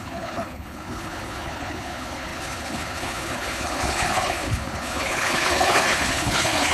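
DJI Mini 2 drone's propellers buzzing as it descends toward the pilot to land, growing louder as it comes closer, its pitch wavering and then settling into a steady tone near the end.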